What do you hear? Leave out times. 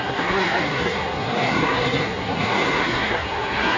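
Seibu Railway electric commuter train passing close by at speed.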